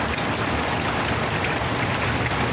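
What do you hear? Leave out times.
Steady rain falling on a wet street and lawn: an even, bright hiss dotted with fine patters of drops.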